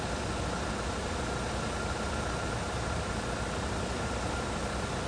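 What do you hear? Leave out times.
Steady mechanical hum under an even hiss, with a faint high steady tone; it doesn't change.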